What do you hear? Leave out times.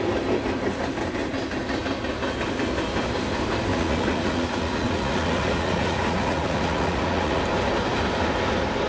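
Freight cars rolling past at track speed: a steady rumble of steel wheels on the rails.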